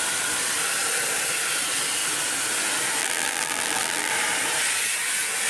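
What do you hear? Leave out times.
Pressure washer jet spraying water onto the fins of a ceiling-cassette air conditioner's evaporator coil, a loud steady hiss of spray, while the moss-clogged coil is washed.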